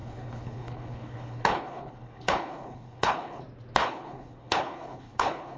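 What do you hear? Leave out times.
Handgun shots echoing in an enclosed indoor range.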